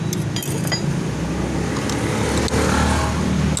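A few light metallic clicks from a motorcycle drive chain and its adjuster being handled, over a steady low hum. The chain is very slack.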